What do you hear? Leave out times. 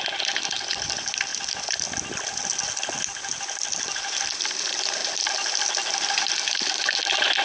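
Underwater ambience recorded by a camera below the surface: a dense, steady crackle of fine clicks over a watery hiss.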